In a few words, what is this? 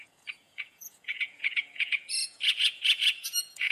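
animal calls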